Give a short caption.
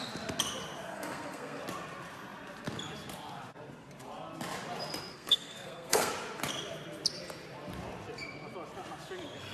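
Badminton rallies: a shuttlecock struck back and forth by rackets, sharp hits at irregular intervals echoing in a sports hall, with short squeaks of court shoes on the floor.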